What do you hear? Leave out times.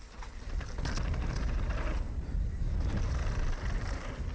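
Mountain bike descending a rough, technical trail: heavy wind rumble on the mic with a constant clatter of tyres, chain and frame over rocks and roots.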